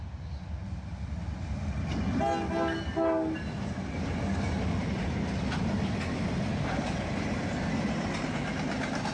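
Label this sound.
freight train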